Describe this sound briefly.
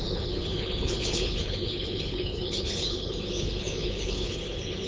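Red colour-canary hens chirping and calling, with high short notes and quick trills, over a steady low hum.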